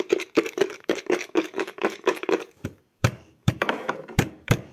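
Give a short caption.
Sharp taps and knocks on a hard object.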